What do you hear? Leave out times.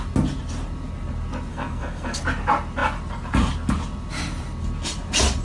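Golden retriever panting with its open mouth and nose pressed against glass, licking at it. Its muzzle knocks sharply on the glass several times.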